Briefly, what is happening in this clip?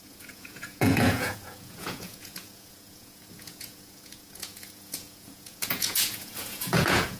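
Metal hand tools working on wiring.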